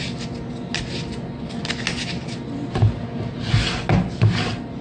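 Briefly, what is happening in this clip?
A deck of Neapolitan playing cards being shuffled and handled by hand: soft rubbing with scattered slaps and taps of cards.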